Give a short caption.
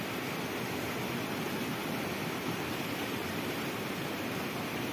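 Swollen, fast-flowing muddy stream in flood after heavy rain, rushing over rocks close by. A loud, steady rushing that does not let up.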